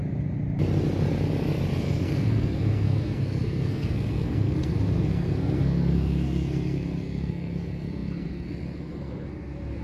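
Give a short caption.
Airbus A321's IAE V2500 jet engines running with a loud, steady rumble as the airliner rolls along the runway for takeoff.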